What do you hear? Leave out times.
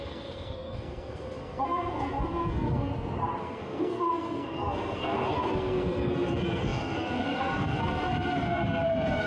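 Nankai electric commuter train pulling into a station platform: wheels rumbling on the rails while the traction motors whine down in pitch as it brakes.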